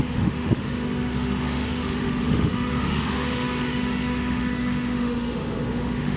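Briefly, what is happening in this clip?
A New Holland FX60 self-propelled forage harvester chopping maize, with a tractor and silage trailer running alongside: a loud, steady engine drone.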